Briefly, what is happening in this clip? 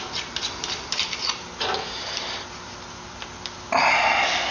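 Small clicks and ticks from hand-handling a compressor's air pressure regulator as its knob and housing are unscrewed and taken apart.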